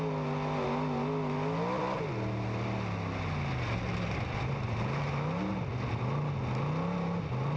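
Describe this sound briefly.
Dirt-track race car engine at racing speed, picked up from the car's roof: it winds up along the straights and drops back going into the turns, several times over, over steady wind and tyre noise.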